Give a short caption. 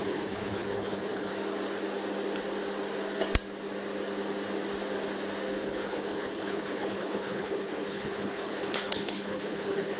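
Metal palette knife and cake scraper clinking and scraping against a metal cake turntable, with a few scattered sharp clinks, over a steady fan hum.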